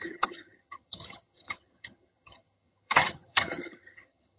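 Trading cards being handled on a table: light clicks and rustles of card stock, with a few louder scraping swishes around the middle and again near the end.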